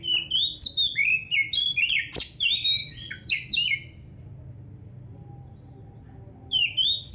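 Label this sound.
magpie-robin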